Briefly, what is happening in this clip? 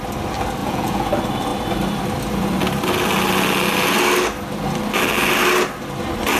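Electric motor-driven cutter disc cutting slots into grey PVC borewell casing pipe.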